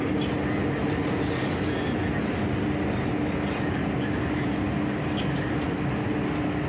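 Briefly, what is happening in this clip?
MTR Tsuen Wan Line M-Train (Metro-Cammell electric multiple unit) heard from inside the carriage, running through the tunnel and pulling into a station. There is steady wheel-on-rail and running noise with a steady hum under it.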